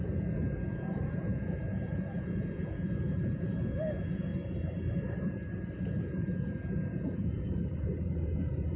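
Airliner cabin noise in flight: a steady low rumble of engines and airflow, with a faint steady whine above it.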